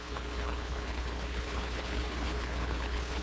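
Steady hiss and low hum of an old film soundtrack, with nothing else heard.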